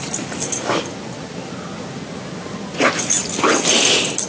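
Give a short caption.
Vizsla dog breathing hard in irregular bursts as it runs and plays with a stick, with two short quiet pauses.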